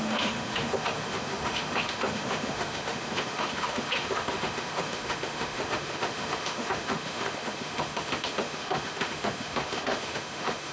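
Socket ratchet clicking in quick uneven runs as 7/16 nuts are backed off carriage bolts.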